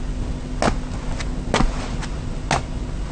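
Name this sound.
tapping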